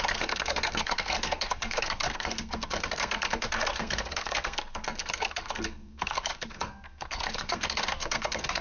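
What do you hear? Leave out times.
Continuous typing on a 1995 Apple Extended Keyboard II (M3501) with dampened white ALPS switches: a dense stream of key clicks with a few brief pauses.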